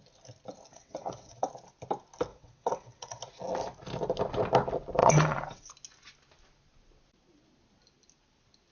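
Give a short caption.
Victorinox Swiss Champ multitool being handled.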